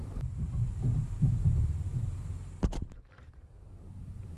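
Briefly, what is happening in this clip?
Knocks and clicks of a metal roof rail and its mounting hardware being handled and set against a pickup truck's roof, a few sharp strikes spread irregularly over a low steady rumble.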